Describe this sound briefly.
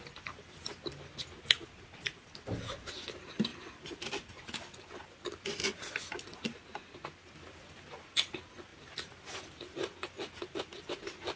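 Close-up eating sounds: a person chewing mouthfuls of rice and curry with wet mouth clicks and smacks, while fingers mix rice on a plate.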